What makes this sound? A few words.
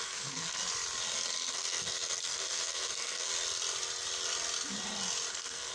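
sheep shears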